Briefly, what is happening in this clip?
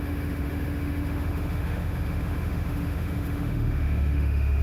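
Zetor 16145 tractor's diesel engine running steadily while it drives the hydraulics for a pressure test, with a thin steady high whine over the engine note.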